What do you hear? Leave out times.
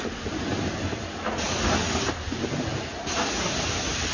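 Carpet extraction wand working across carpet: a steady rush of vacuum suction.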